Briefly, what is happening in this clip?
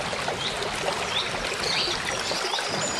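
Steady rushing of a small stream running over rocks.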